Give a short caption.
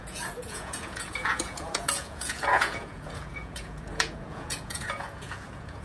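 A metal spoon scraping and clinking against a large mortar as a seafood papaya salad is stirred and scooped out. Sharp clinks are scattered irregularly throughout.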